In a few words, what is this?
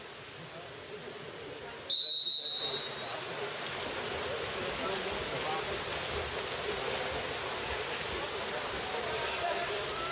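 whistle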